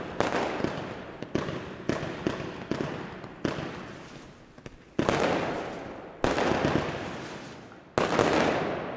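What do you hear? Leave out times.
Consumer firework battery firing a run of about twenty shots.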